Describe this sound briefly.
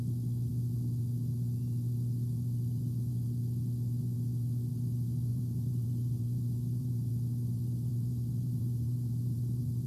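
Steady low electrical hum with a faint hiss over it, unchanging throughout.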